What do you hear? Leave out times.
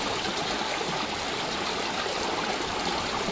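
Small muddy stream rushing and splashing over a little drop: a steady rush of running water.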